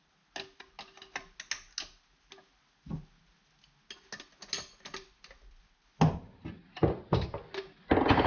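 Irregular metallic clicks, clinks and knocks from a spanner and nuts being worked on a kids' bike rear hub as the hub's bearing adjustment is backed off from over-tight. They come in clusters, busier from about five and a half seconds in, with a short dense rattle near the end.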